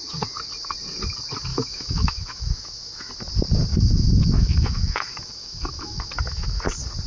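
Steady high-pitched chirring of insects, with scattered low thumps and rustling of footsteps on a dirt path, heaviest about halfway through and again near the end.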